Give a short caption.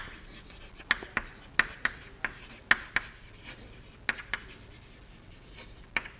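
Chalk writing on a blackboard.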